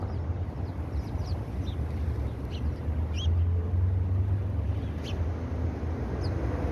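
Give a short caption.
A steady low rumble with scattered short, high bird chirps over it.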